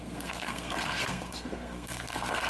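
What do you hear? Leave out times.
Hands squeezing and kneading fluffy borax slime in a bowl.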